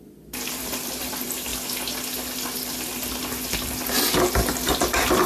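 Cornmeal-battered crappie fillets frying in a pan of hot oil: a steady sizzle with a low hum under it, starting about half a second in, with crackling pops growing louder from about four seconds in.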